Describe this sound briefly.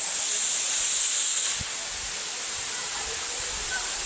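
Waterfall rushing: a steady, even hiss of falling water.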